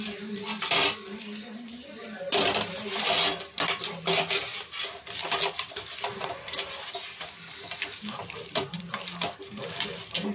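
A hand mixing wet chicken marinade in a stainless steel bowl: squishing of the spiced batter with irregular clinks and knocks against the bowl, loudest about half a second in and again around two and a half to three and a half seconds in.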